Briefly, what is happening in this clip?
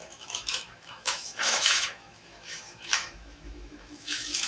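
Scissors cutting through folded sheets of coloured paper: several short snips at irregular intervals.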